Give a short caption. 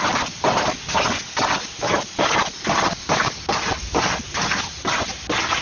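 CNC plasma torch cutting steel plate over a water table.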